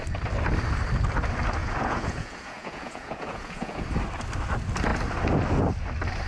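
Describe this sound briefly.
Wind buffeting the microphone of a camera on a mountain bike descending a loose, dusty dirt trail at speed, mixed with tyres rolling and skidding over the dirt.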